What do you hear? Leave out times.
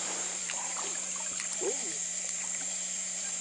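Hooked catfish splashing at the water's surface as it is reeled up alongside the boat.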